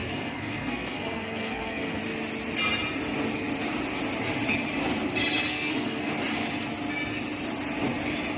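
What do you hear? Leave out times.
CNC tube bending machine running as it bends a square aluminium profile tube: a steady machine hum.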